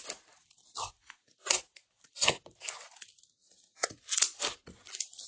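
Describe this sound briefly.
Glossy slime being kneaded, squeezed and pulled apart by hand in a glass dish, giving sticky pops and crackles.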